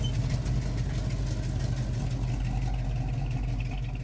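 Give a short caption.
Late-1960s Plymouth Barracuda convertible's engine running at low speed as the car drives slowly past close by.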